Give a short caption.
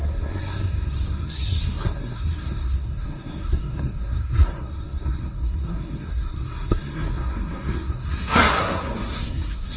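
Woodland ambience: a steady high-pitched insect drone.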